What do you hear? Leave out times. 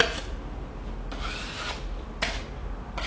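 Steel putty knife scraping ready-mixed plastic stucco across a plaster wall in a few hissing strokes.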